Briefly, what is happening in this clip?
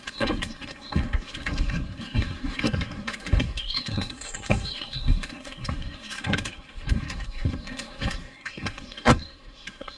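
Footsteps on a wooden boardwalk.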